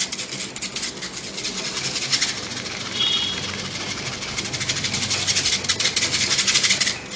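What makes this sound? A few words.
spoon and strainer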